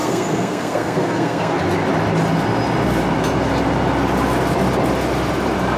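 KiHa 110 diesel railcar running along the line, heard from inside the car: steady wheel-on-rail running noise with some clickety-clack over the rail joints. A low drone sets in about halfway through.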